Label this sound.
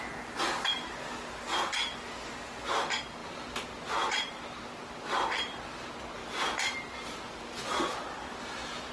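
dumbbell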